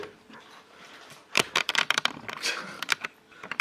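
A rapid run of short clicks and taps, starting about one and a half seconds in and coming in two quick clusters, with a few more near the end.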